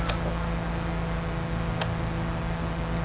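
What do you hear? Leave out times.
A few faint, scattered computer mouse clicks over a steady low hum from the recording setup.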